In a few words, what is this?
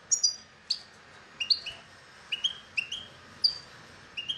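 songbird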